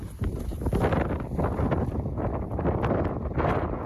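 Wind buffeting the microphone: a loud, low, rough rush that swells about half a second in and stays up.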